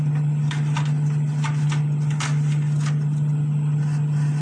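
Plastic ice cube tray sliding into a refrigerator's freezer compartment, giving several light clicks and knocks in the first three seconds. A steady low hum runs underneath throughout.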